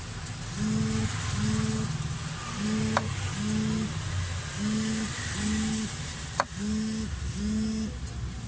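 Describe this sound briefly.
A cleaver slices through a lime and knocks on the cutting board a few times.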